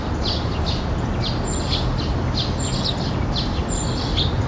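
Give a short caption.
Tufted duck ducklings peeping.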